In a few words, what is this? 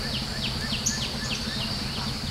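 birds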